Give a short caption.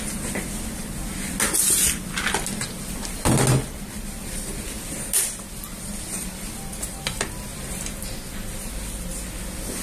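A metal spoon clinking and scraping against a steel ring mould as steamed vermicelli is packed into it, in irregular knocks and scrapes with a few louder clanks scattered through.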